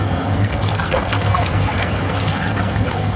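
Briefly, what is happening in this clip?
Shallow stream water flowing steadily through a concrete culvert.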